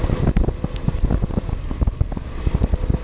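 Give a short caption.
Heavy wind buffeting on the microphone of a KTM Duke motorcycle ridden at speed along a wet, flooded road, with the bike's engine running underneath.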